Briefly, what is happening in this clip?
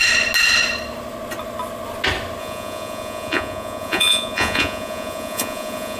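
Steel rear brake drum of an Isuzu Highlander being struck with a hammer: a few sharp knocks.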